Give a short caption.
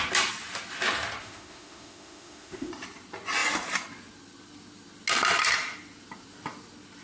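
Kitchen clatter: pots, a tray and utensils being handled on a counter.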